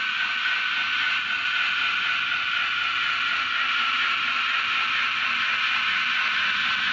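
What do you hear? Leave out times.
H0-scale model steam locomotive's running sound: a steady steam hiss.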